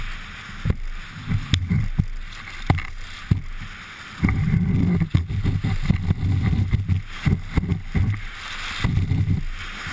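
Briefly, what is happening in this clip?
Fischer skis scraping and hissing steadily over hard, packed snow on a downhill run, with a few sharp knocks.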